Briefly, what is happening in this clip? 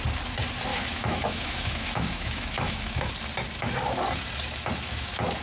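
Vegetables sizzling as they fry in hot oil in a pan, stirred now and then, with the utensil clicking and knocking against the pan.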